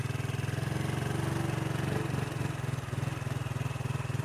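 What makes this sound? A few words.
motorcycle engine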